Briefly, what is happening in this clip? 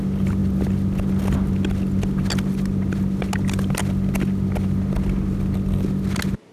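Scattered light clicks and taps of a ruler, pencil and small Micarta blocks being handled on a wooden workbench, over a steady low hum.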